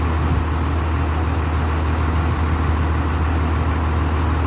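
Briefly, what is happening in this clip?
XCMG QY25K truck crane's diesel engine running steadily, a constant low drone, while the crane holds a hoisted load.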